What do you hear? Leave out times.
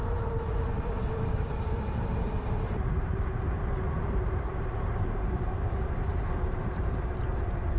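Wind rushing over the microphone of a moving electric bike.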